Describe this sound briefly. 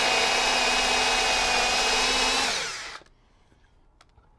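Milwaukee cordless drill spinning a 2 1/8-inch Lenox hole saw into a wooden post.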